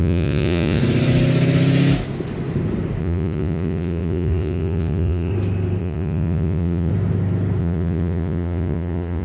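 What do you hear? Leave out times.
2005 Subaru Legacy GT wagon's turbocharged 2.5-litre flat-four, heard from inside the cabin, accelerating.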